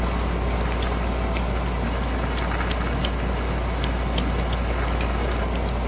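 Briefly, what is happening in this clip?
Two cats eating wet food from stainless steel bowls: many small wet clicks of licking and chewing, over a steady low hum.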